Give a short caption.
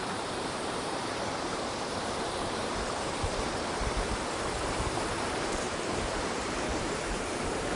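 Small woodland waterfall pouring over a rock ledge into a creek.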